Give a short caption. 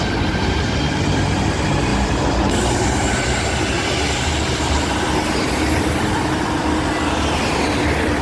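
Street traffic with a city bus passing close by.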